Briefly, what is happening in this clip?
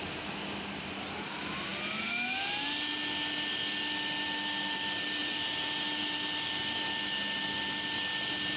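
CNC router with a linear tool changer running, a steady rush of machine and dust-extraction noise.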